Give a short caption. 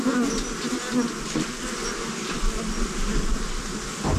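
Many bees buzzing around, a steady wavering hum, with a few light knocks.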